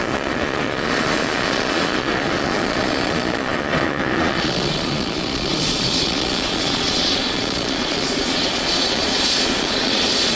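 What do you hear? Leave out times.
Bell 427's twin Pratt & Whitney Canada PW207D turboshaft engines starting up: a turbine whine climbs slowly in pitch and the overall sound grows steadily louder as the engines spool up and the rotor gathers speed.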